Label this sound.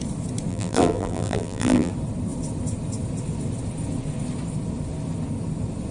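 range hood fan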